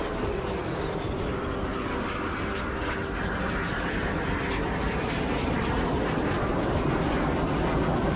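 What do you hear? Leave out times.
Fighter jet flying past: a steady jet engine rush that builds in loudness.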